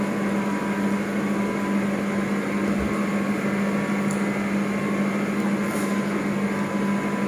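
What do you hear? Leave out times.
Steady electrical hum with a fainter higher whine over it, and faint mouth and hand sounds of eating.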